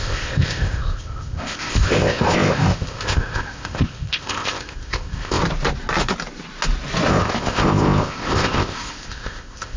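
A person crawling over rough cave rock: scuffing and scraping of clothing and body against the rock, with irregular rustles and a couple of sharp clicks about three and a half and six and a half seconds in.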